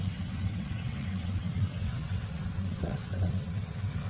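Lamb spine pieces being stir-fried in a wok over a high gas flame, under a steady low rumble.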